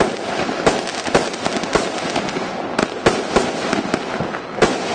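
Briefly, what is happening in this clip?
A 77-shot consumer fireworks cake (battery) firing.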